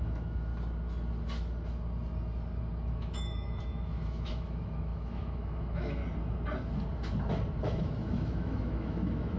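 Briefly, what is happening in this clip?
Sotetsu 20000 series electric train running on the rails, heard from the driver's cab.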